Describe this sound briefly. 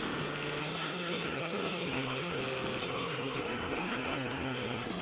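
Wind rushing past a small foam RC airplane with its electric motor off.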